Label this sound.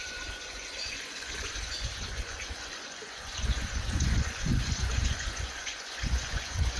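dripping water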